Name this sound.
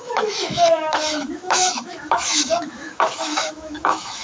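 chalk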